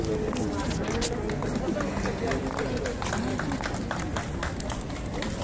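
Low chatter of a small outdoor crowd of fans, voices talking over one another without pause, with scattered light clicks.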